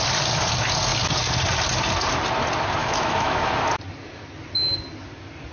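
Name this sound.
water tap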